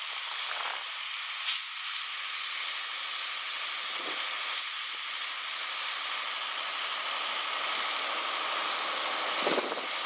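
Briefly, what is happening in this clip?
Hydraulics of a 1997 Special Trucks Inc Badger truck-mounted boom running as the boom is raised: a steady hiss with a faint whine and a few knocks.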